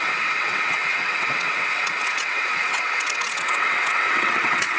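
Steady loud hiss of background noise, with scattered light clicks and taps from hands working at the radiator's lower hose and line fittings.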